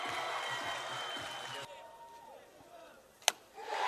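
Ballpark crowd murmur with scattered voices, cutting to a quieter crowd about halfway through. Near the end comes a single sharp crack of a bat hitting the ball.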